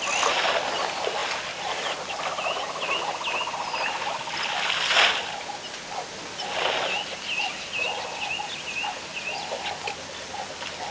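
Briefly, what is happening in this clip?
Waterhole ambience of many birds calling, short chirps repeated in quick series.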